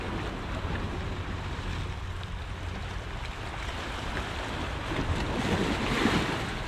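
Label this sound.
sea waves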